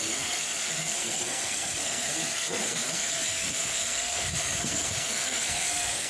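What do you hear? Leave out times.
Small foam toy quadcopter drone in flight.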